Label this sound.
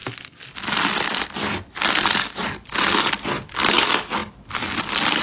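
slime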